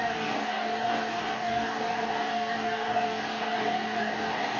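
Handheld immersion (stick) blender running steadily in a mug, whipping a whole egg and olive oil into mayonnaise: a constant motor whine that holds one pitch throughout.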